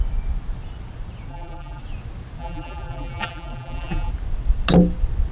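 A few sharp clacks of a blitz chess move: a plastic piece set down on the board and the chess clock button pressed. The last clack, about five seconds in, is the loudest.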